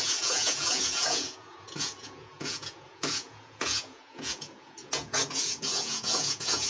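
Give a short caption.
Metal spoon scraping and stirring a thick gram-flour and sugar-syrup batter against a metal kadhai.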